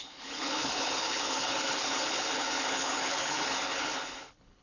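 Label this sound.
cordless drill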